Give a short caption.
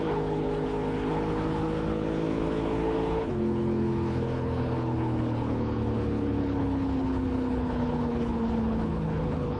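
Small-block Ford V8 in a 1983 Ford Ranger drag truck, heard from inside the cab.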